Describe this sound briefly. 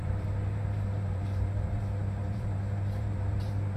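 A steady low hum with a few fixed tones, like a running fan or appliance, with faint scattered ticks over it.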